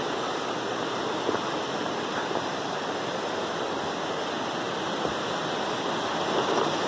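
Steady rushing of a waterfall and its rocky stream, an even roar of water without any change.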